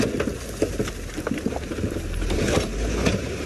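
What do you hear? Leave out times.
Shacman dump truck tipping a load of rock: stones clatter and slide out of the raised steel bed over the steady hum of diesel engines.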